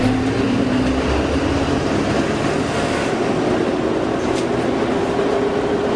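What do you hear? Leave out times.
Cummins M11 straight-six diesel of a Dennis Dragon double-decker bus running under way, heard from close to the rear radiator, with its Voith DIWA automatic gearbox.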